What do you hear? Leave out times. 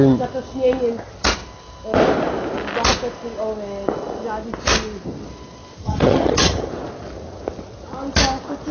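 New Year's fireworks going off.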